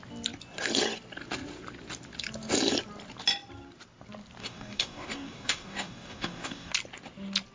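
Close-up eating sounds of rice soaked in cold barley water with kimchi: irregular crunching bites and chewing, the loudest bites about a half and two and a half seconds in.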